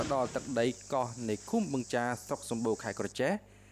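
A man's voice speaking over a steady high-pitched insect buzz. The buzz and the voice stop suddenly near the end, leaving a brief moment of near silence.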